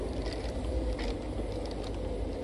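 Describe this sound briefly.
LGB G-scale model trains running on the layout: a faint motor whine that wavers in pitch, with scattered clicks from wheels on the track, over a low steady rumble.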